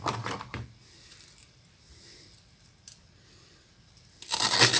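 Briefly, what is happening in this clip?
A latex balloon filled with white powder, snipped open with scissors and squeezed.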